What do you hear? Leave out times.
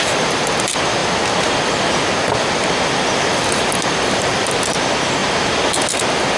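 A steady outdoor hiss with sharp snaps and clicks now and then, some coming in quick runs of three or four.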